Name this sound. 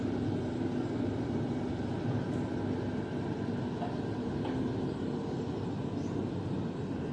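excavator engine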